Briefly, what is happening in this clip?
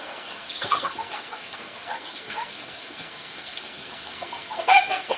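Domestic chickens clucking.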